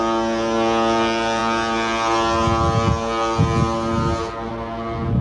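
Ship's horn of the liner TSS Mardi Gras sounding one long blast, several steady pitches together, and cutting off near the end. Wind buffets the microphone beneath it.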